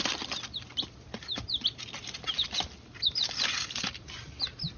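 Rhode Island Red chicks peeping: short, high chirps that drop in pitch, scattered through, over light ticking and rustling as they peck at feed on paper.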